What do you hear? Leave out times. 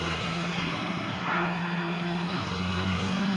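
Diesel locomotive engine running.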